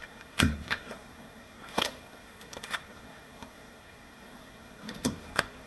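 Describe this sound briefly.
Clear adhesive tape pulled from a desk tape dispenser and torn off, with hands pressing it onto veneer and cardboard on a wooden tabletop: a scattering of soft rustles, clicks and taps.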